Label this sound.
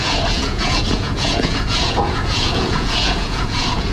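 ladle scraping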